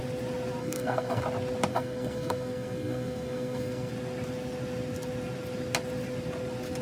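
Clear plastic card sleeves and photocards being handled: a short crinkly rustle about half a second in and a few light clicks and taps as cards are moved and sleeved, over a steady hum.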